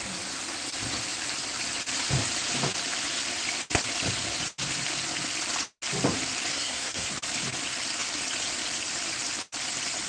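Breaded chicken deep-frying in a pan of hot oil, giving a steady sizzle that drops out briefly a few times.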